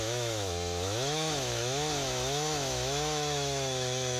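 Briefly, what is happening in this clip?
STIHL MS251 two-stroke chainsaw cutting into a maple trunk at full throttle, its pitch dipping each time the chain bites into the wood.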